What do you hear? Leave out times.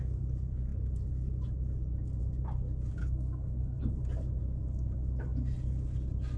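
Knife and fish being worked by hand on a boat.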